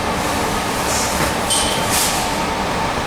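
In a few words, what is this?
electric train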